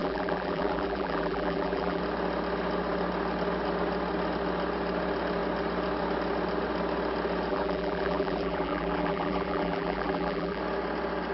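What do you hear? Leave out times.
A steady, unchanging mechanical hum made of several fixed tones.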